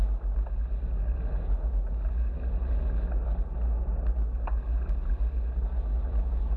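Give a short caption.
Wind buffeting an action camera's microphone while riding a bicycle: a steady low rumble mixed with tyre and road noise, broken by a few light ticks.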